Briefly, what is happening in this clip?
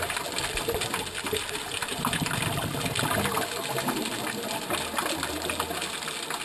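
Scuba regulator breathing heard underwater.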